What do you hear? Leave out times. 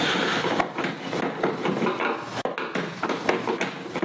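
Hand screwdriver backing screws out of an LCD TV's back cover: steady scraping and grinding with many small clicks and knocks.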